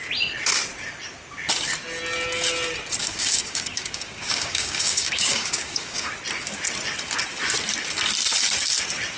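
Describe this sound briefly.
Dry palm fronds rustling and crackling as a cat climbs down through them and steps along them, in irregular dry crackles.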